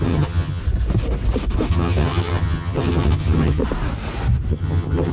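Continuous rustling and scraping with scattered small clicks and soft thumps: hands working a car's rear seat cushion loose from its clips.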